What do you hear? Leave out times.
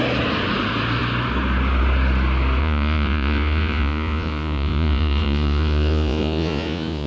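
Traffic on a city street.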